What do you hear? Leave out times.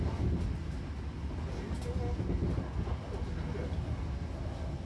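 Running noise inside a moving Hankyu Kobe Line commuter train car: a steady rumble of wheels on rails with scattered knocks from the track.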